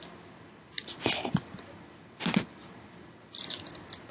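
Scattered clicks and taps from working a computer's mouse and keyboard, with a sharp double click about two and a half seconds in and a short run of light taps near the end.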